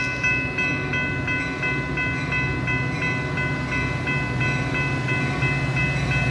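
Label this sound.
crossing bell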